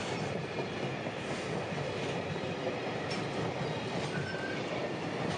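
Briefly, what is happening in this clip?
A long freight train of container wagons rolling past at close range, a steady rush of wheel-on-rail noise.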